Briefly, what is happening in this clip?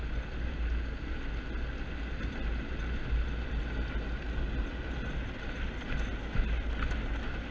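Engineless soapbox kart coasting downhill on a concrete slab road: a steady rush of wind on the microphone and the rolling noise of its small hard tyres.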